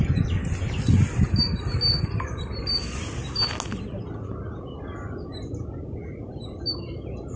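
Small birds chirping: short, high chirps repeated at one pitch, over a low rumble. A sharp click comes just before four seconds in, after which only faint scattered chirps remain.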